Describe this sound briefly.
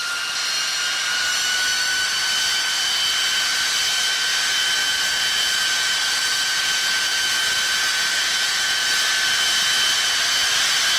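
Steady high whine of jet turbines running at idle, with several clear tones over a rushing hiss.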